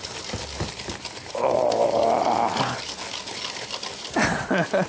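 Wire whisk beating softened butter and sugar in a stainless steel mixing bowl: quick strokes clattering against the metal. A person's wordless vocal sound about two seconds in, and voices again near the end.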